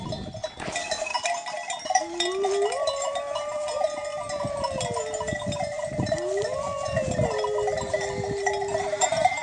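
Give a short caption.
Sheep-flock bells ringing steadily.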